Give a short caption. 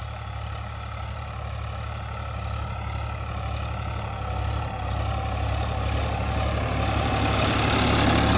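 Sonalika tractor's diesel engine running steadily while it pulls a disc plough through dry soil.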